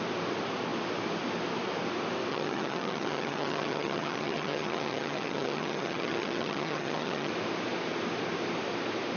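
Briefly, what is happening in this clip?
Steady drone of a standing NJ Transit bilevel commuter train at the platform, its equipment running while the doors stand open.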